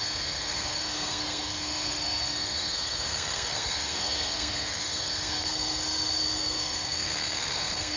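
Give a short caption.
Align T-Rex 450 Sport V2 DFC electric RC helicopter hovering low over its landing pad: steady rotor sound with a high, steady motor whine, the head speed held constant.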